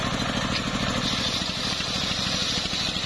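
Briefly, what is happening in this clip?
Large circular saw blade, belt-driven by a stationary engine, ripping a plank of waru (sea hibiscus) wood.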